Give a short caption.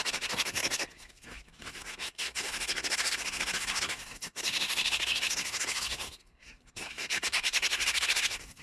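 Hand sanding the steel of a hatchet head with a strip of sandpaper worked inside the eye, a rapid rasping in long runs of back-and-forth strokes broken by short pauses.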